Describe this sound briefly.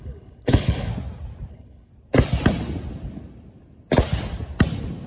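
Firework shells being fired from mortar tubes close by.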